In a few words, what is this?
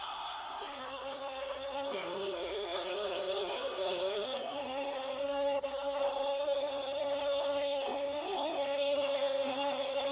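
goal call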